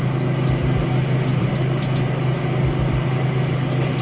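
A steady low hum with a faint haze of noise behind it, broken by a few faint light clicks.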